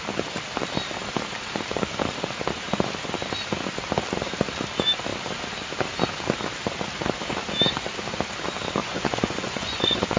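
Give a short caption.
Steady rain falling on forest foliage.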